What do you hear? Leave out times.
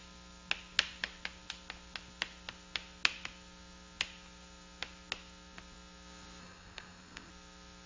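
Steady electrical mains hum.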